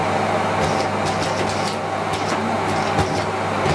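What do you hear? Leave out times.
Miele Complete C3 PowerLine canister vacuum cleaner running steadily, with scattered short clicks and rattles as biscuit crumbs are sucked up the hose.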